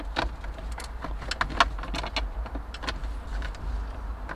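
Irregular light clicks and rattles of a wire and its plug being worked through the plastic dashboard, busiest in the first three seconds, over a steady low hum.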